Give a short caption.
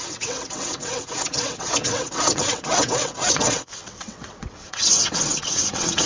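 Hand saw cutting out a section of a downpipe for the diverter, in quick back-and-forth strokes.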